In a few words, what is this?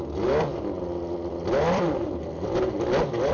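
racing car engine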